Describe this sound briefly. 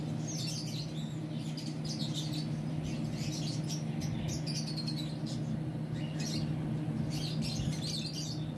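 Many small cage birds in an aviary chirping and calling in short high bursts throughout, over a steady low hum.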